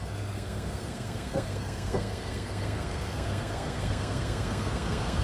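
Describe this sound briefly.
City street traffic noise.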